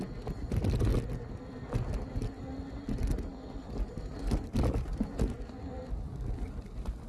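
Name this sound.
electric bike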